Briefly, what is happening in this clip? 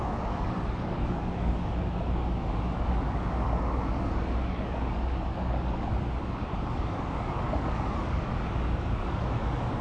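Steady city road traffic: engines and tyres of passing cars and buses.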